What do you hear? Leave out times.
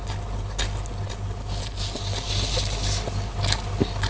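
Close-miked eating sounds: biting and chewing meat off a rib bone with small wet clicks.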